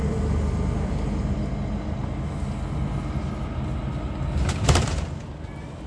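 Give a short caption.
Cabin noise of a Temsa Safari HD coach under way: a steady low engine and road rumble.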